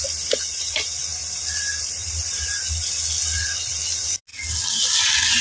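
Thick masala sizzling in an aluminium pot, with the metal ladle tapping the pot twice in the first second. About four and a half seconds in, the sound cuts out briefly, then a louder sizzle follows as raw crabs cook in the hot masala.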